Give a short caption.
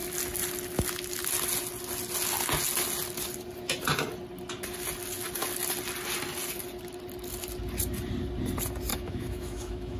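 Bubble wrap crinkling and rustling as it is pulled apart by hand, with a few sharp clicks.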